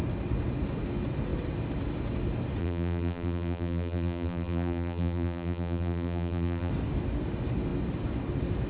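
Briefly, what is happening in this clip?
Cabin noise inside an Airbus A321 taxiing after landing: a steady low rumble from the engines and the rolling airframe, with a faint steady whine above it.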